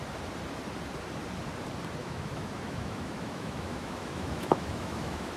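Steady, even outdoor hiss with no distinct source, and one sharp click or knock about four and a half seconds in.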